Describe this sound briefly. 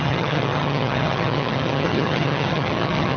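Steady low background rumble and hum, with a few faint ticks.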